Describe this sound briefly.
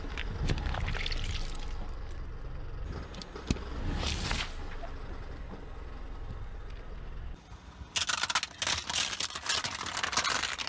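A car tyre slowly rolling over and crushing objects one after another, with the engine running low underneath.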